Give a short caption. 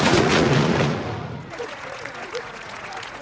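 Muzzle-loading field gun firing blank charges: several loud booms with long echoing tails.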